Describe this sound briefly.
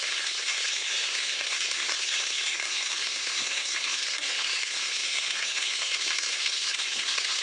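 Unfloured chicken wings frying in hot oil in a deep pot: a steady, crackling sizzle. A few sharp clicks sound over it.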